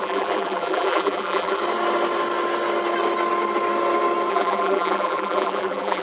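Amusement park ride machinery running, a steady mechanical drone with a constant hum.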